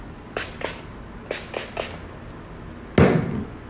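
Fine-mist setting spray (Farmasi Time Locker) spritzed in short hissy puffs, two and then three in quick succession. About three seconds in comes a single sharp knock, the loudest sound, with a brief low ring after it.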